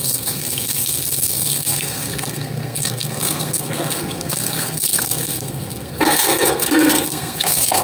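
Water from a garden hose spraying onto a rolled-up wet rug and running and dripping across a hard stone floor. Several louder knocks and splashes come about six to eight seconds in.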